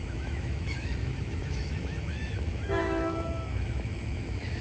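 Air horn of an approaching New Jersey Transit train sounding one short chord blast about three seconds in, over a steady low rumble.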